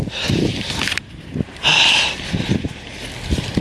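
Wind buffeting the microphone, with rustling camera-handling noise coming in irregular bursts and a short hiss about two seconds in.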